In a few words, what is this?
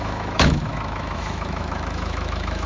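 diesel engine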